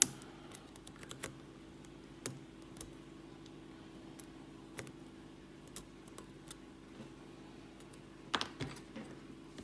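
Light, scattered metallic clicks and taps of a lock pick working the pin stacks of a brass Lockwood pin-tumbler padlock under a tension wrench during single-pin picking. The sharpest click comes just after the start, with a small cluster of clicks near the end.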